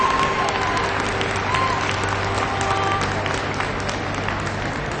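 Large audience applauding, many hands clapping at once; the applause slowly dies down.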